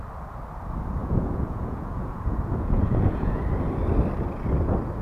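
Wind buffeting the microphone as a low rumble, growing stronger about a third of the way in, with the faint rising whine of a distant small electric RC car motor near the middle.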